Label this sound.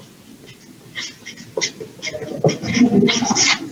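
marker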